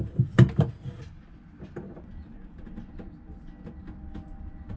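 A quick run of sharp clicks and knocks in the first second, then a few light ticks: a caulking gun and a bronze seacock fitting being handled while sealant goes onto a new thru-hull.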